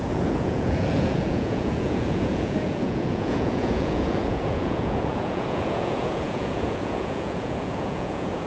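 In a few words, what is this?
waves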